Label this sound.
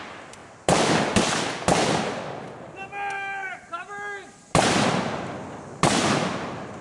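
gunshot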